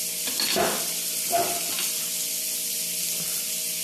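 Food sizzling on a grill pan over a portable gas stove, a steady hiss, with a few sharp clicks of metal tongs about a second in and again around a second and a half.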